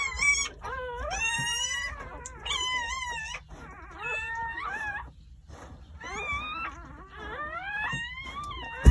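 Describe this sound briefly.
Newborn Jindo puppies crying.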